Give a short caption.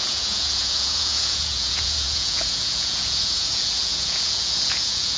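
Steady high-pitched chorus of summer insects.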